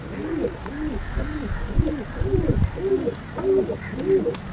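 Domestic pigeon cooing: a steady run of short rising-and-falling coos, about two to three a second.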